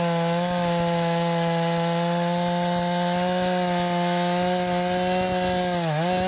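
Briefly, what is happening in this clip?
Two-stroke chainsaw with a 36-inch bar and ripping chain, run in an Alaskan chainsaw mill at high throttle under load, ripping a cedar log lengthwise.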